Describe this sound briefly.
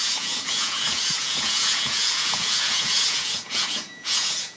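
AX-12 servo motors of a hexapod robot whirring as it moves its legs and head.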